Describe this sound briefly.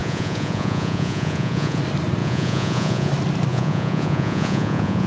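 Steady low rumble with a rushing hiss of background noise, broken by a few faint ticks.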